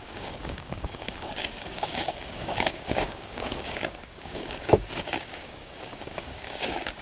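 Parcel packaging being handled and opened: irregular crinkling and rustling, with one sharper knock about four and a half seconds in.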